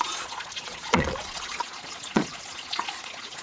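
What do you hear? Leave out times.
Water trickling steadily, with the short knocks of a cleaver chopping on a wooden cutting board.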